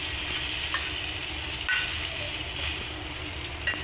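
Fried crushed garlic and hot oil sizzling as they are scraped from a small pan into mutton curry, then a wooden spatula stirring the curry. A few light knocks of spatula on pan, the sharpest about two seconds in.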